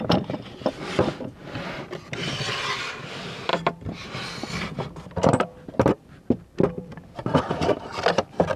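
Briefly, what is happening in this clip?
Wooden camp kitchen organiser being set up by hand: wooden parts knock, scrape and rattle, and jars are set down on its shelves, in an irregular run of sharp knocks and taps with short scrapes.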